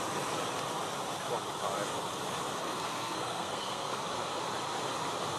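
Ocean surf along the beach: a steady rushing wash of waves with no distinct breaks.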